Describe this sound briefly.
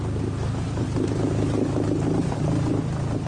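ATV engine running steadily at low speed while the quad wades through a shallow muddy creek, with water splashing and sloshing around the wheels.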